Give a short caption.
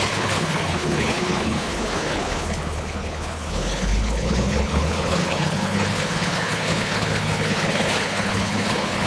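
Volvo L120F wheel loader's six-cylinder diesel engine running as the loader drives about, its pitch rising and falling as the revs change.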